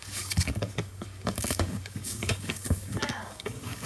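Handling noise from a smartphone held in the hand: a quick run of scrapes, taps and knocks close to its microphone, over a low hum that fades out about three seconds in.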